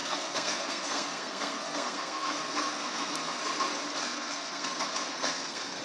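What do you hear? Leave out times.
Belt-driven hammer mill running, a steady dense mechanical noise with a faint whine held through it.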